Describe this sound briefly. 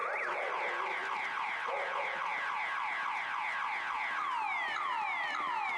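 Several emergency-vehicle sirens sounding together and overlapping.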